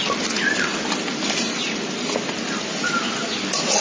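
Metal spatula scraping and tapping against an aluminium karahi as the fish mash is stirred: a few sharp clicks over a steady hiss. A bird chirps briefly a couple of times.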